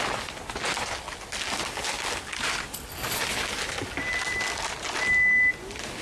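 Rustling, crinkling and light knocks of camping gear being handled over a plastic tent floor sheet. Two short, steady high beeps come about halfway through.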